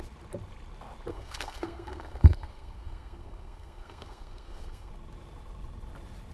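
Knocks and bumps of handling on a plastic sit-on-top fishing kayak. The loudest is a single hollow thump about two seconds in, and there is a short cluster of knocks near the end.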